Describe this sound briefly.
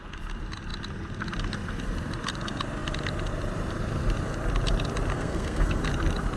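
Riding noise from a moving motorcycle: wind rushing over the microphone with engine and road rumble underneath.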